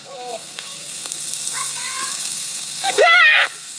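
Excited high children's voices calling out, then a loud wavering shriek about three seconds in. Under them runs a steady hiss from a ground fountain firework.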